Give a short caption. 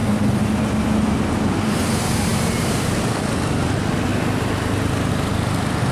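Road traffic passing: vehicle engines running with tyre and road noise.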